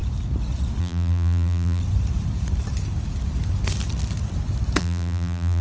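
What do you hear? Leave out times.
Wood fire burning in a small firebox stove, with a few sharp crackles and pops.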